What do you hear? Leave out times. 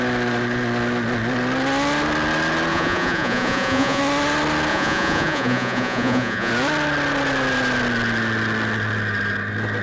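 Pit bike engine heard from onboard at racing speed, its revs rising and falling through the corners, with a few sharp drops in pitch as the throttle is shut or a gear is changed, over a steady hiss.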